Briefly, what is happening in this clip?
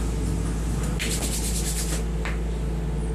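Hands rubbing and kneading over a person's hair and face during a head and jaw massage, faint under a steady low room hum.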